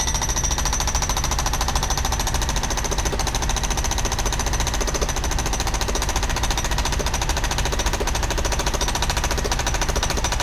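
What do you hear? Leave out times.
Hydraulic breaker on an E32 mini excavator hammering into the ground in a rapid, steady rattle.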